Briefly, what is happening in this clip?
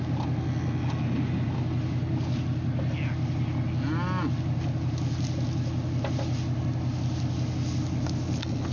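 Tractor engine running steadily.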